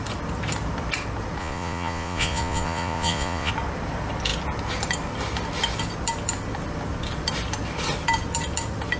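Wooden chopsticks clicking and scraping against a ceramic rice bowl in quick, irregular taps as the last fried rice is swept into the mouth.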